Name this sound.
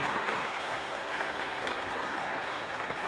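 audience applause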